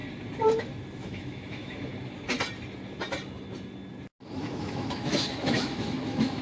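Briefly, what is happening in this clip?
Suburban electric train running along a station platform, its wheels clattering over rail joints amid steady running noise.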